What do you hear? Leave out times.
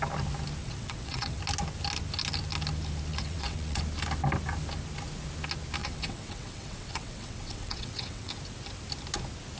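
European hedgehogs chewing and crunching food: faint, irregular crunchy clicks, coming in clusters.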